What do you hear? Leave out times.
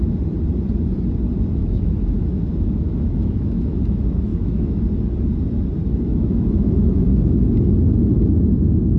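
Boeing 737-800 jet engines and rushing air heard from inside the economy cabin.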